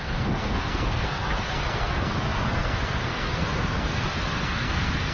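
Steady rush of water and wind buffeting the microphone as a ride tube slides around the funnel wall of a tornado water slide.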